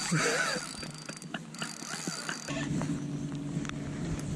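A boat motor starts a steady low hum a little past halfway, over a quiet hiss. There is a brief voice sound right at the start.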